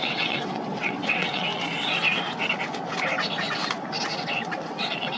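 Cinnamon bittern chicks begging with rapid chattering calls while being fed at the nest, over a steady high background hum of insects.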